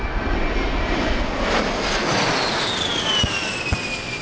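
A-10 Thunderbolt II's twin turbofan engines passing overhead: a loud jet roar with a high whine that falls steadily in pitch from about two seconds in as the jet goes by. Two brief low thumps come near the end.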